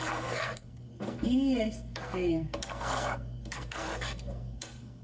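Metal spoon stirring and scraping against the sides of an aluminium pot of tomato and chile sauce with fideo noodles.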